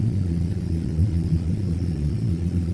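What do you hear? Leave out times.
Steady rumble of an airliner's jet engines and rushing air, heard inside the passenger cabin during the climb after take-off.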